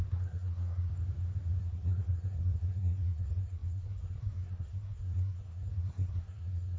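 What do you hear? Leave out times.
Hyundai Coupé 1.6 16-valve four-cylinder engine running at a steady, even pace, heard as a low, constant rumble.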